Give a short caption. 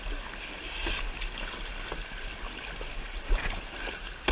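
Kayak paddling: a double-bladed paddle dipping and splashing on alternate sides of a plastic sit-on-top kayak, with a few sharp knocks.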